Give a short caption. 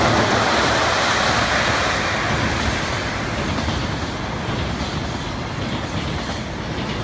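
Long container freight train rolling past over a steel truss railway bridge.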